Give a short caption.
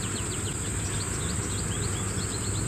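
Union Pacific train rumbling low and growing louder as it approaches, over a steady high buzz of insects.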